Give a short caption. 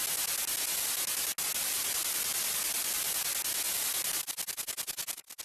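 Spirit box app sweeping through FM radio frequencies.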